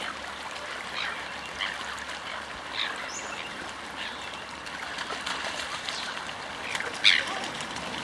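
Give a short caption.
Waterbirds calling over a steady wash of water.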